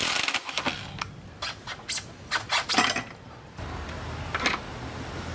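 Ratchet driving the front brake caliper's Torx bolts home: a run of sharp, irregular metallic clicks for about three seconds. A steady low hum then takes over, with a couple of short metal knocks.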